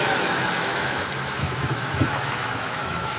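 Heard from inside a moving car in the rain: a steady rush of rain and road noise over a low engine hum, beginning suddenly.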